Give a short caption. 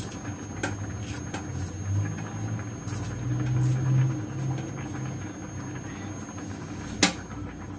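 Vegetables being cut and handled at a kitchen counter: a run of light clicks and scrapes over a faint steady hum.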